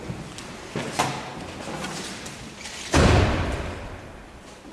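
Car door latch clicking open, then the door slammed shut a little after three seconds in, the bang echoing and fading in an underground parking garage.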